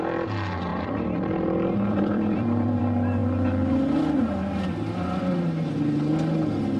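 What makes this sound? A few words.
truck engine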